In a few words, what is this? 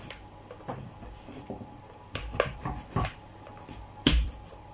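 rolling pin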